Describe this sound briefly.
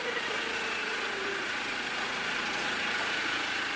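Motor boat's engine running at a steady drone while under way.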